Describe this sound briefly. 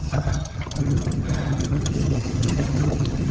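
YT Jeffsy full-suspension mountain bike riding fast down a woodland dirt singletrack: tyre roar on dirt and roots, with constant irregular rattles and knocks from the bike over the bumps. Wind buffets the microphone.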